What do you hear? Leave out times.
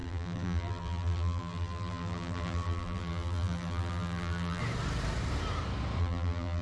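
Motorcycle engine running while riding through traffic, a steady low drone whose pitch shifts a few times with the throttle, with road and traffic noise around it.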